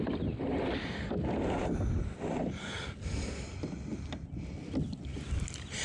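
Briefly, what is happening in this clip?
Irregular knocks, clatters and rattles of fishing gear being handled in a small boat.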